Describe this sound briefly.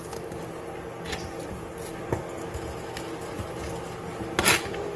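A few sharp knocks and clatters of kitchen handling over a faint steady hum.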